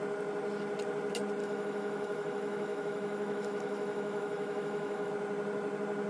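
A steady hum made of several held tones that do not change, with a single sharp click about a second in.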